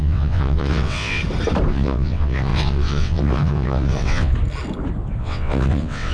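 Noise aboard a small fishing boat: a steady low rumble with wind on the microphone, and scattered knocks and clicks throughout.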